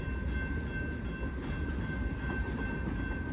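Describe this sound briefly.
Freight cars of a Union Pacific manifest train rolling past close by.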